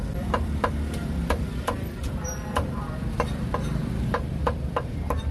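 A cleaver chopping cooked meat on a thick wooden chopping block: steady, sharp knocks about three a second, over a low, steady rumble.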